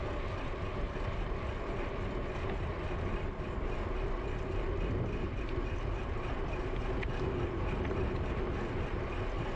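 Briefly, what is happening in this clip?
Wind rushing over an action camera's microphone on a moving bicycle, with a steady hum from the tyres and drivetrain rolling along the paved path.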